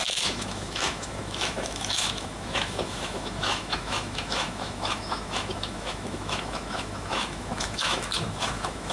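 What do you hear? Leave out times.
Close-up eating sounds: crisp bites into a lettuce-wrapped cucumber salad, with soft wet chewing between them.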